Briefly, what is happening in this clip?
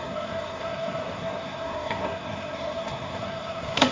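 A few clicks from the controls of a Kenwood Cooking Chef Gourmet kitchen machine.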